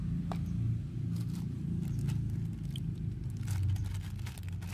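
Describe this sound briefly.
Handling noise from a plastic toy RC rock crawler and its transmitter: scattered clicks, taps and scrapes as AA batteries are fitted into the transmitter and the car's battery lead is handled.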